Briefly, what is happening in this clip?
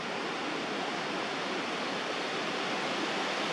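Steady outdoor background hiss.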